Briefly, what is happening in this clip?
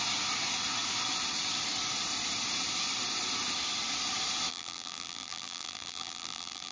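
Large vertical sawmill band saw running and ripping a thick bark-edged plank of yellow wood as it is pushed past the blade: a steady, unbroken hissing whine.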